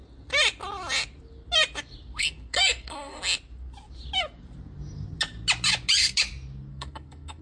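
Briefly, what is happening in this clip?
Blue quaker parrot (monk parakeet) giving a run of short, sharp calls and chatter.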